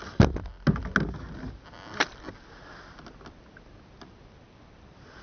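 Kayak paddle knocking and clunking against the kayak hull: a heavy knock about half a second in, two more just after a second, and a sharp knock near two seconds, then only faint background.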